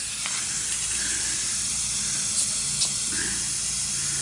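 Compressed air hissing steadily at a car tire's valve stem during inflation and a pressure check, with a few light clicks.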